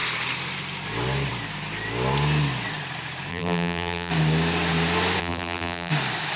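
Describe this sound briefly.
Lifted Jeep Cherokee XJ's engine revved up and down a dozen or so times, one rev held longer, as it spins its tyres through mud and water in two-wheel drive.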